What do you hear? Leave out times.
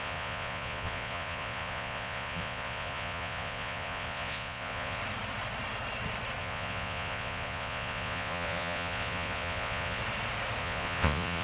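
Diesel fire truck engines idling steadily.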